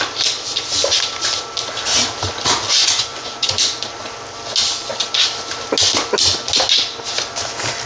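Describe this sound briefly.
A black standard poodle and a red standard poodle puppy playing on a tiled floor. Irregular quick clicks and scuffles, many in a row, from claws on tile and toys being knocked about.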